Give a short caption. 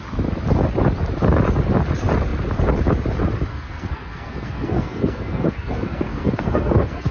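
Gusty wind buffeting the microphone, rising and falling in irregular gusts, over the steady rush of a large waterfall, Gullfoss.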